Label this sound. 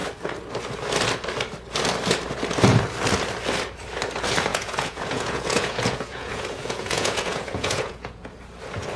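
rustling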